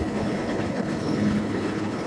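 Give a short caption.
Steady background hiss and rumble.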